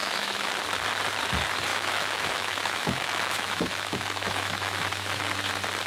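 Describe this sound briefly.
Steady rain falling close to the microphone, most likely on the umbrella held over the phone, with a few short knocks as someone climbs into a wooden boat. A faint low hum runs underneath.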